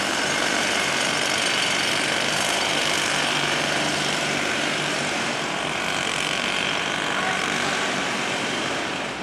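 Steady din of construction work at a building site, easing a little near the end.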